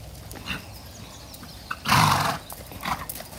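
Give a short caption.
A horse's hooves striking a sand arena surface in a steady, repeating rhythm of short, soft beats.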